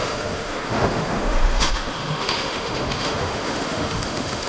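Wind buffeting the microphone over the wash of the sea against the rocks, with a strong gust about one and a half seconds in.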